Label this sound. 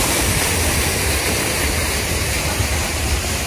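rushing noise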